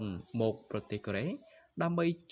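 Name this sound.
narrator voice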